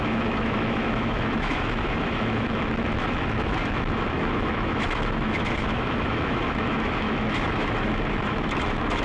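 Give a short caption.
Scooter on the move, heard through its own small mounted camera's microphone.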